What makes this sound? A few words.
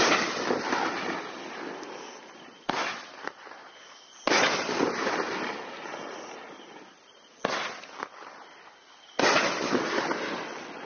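firework cake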